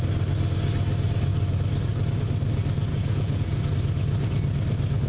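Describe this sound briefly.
GE diesel-electric locomotives hauling a loaded iron-ore train, their engines running with a steady deep drone as they approach and pass.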